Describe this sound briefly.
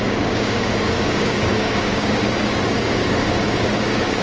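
Interior cabin noise of a 2012 New Flyer XD40 diesel transit bus under way: a steady engine and drivetrain drone with road and ventilation hiss.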